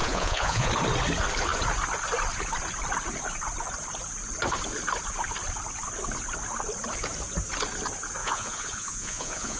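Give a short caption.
Paddle strokes dipping and pulling through creek water, with splashes and drips off the blade coming at an uneven pace.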